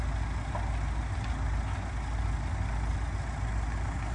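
Steady low rumble of idling heavy diesel engines, the fire trucks running at the scene, with a few faint ticks.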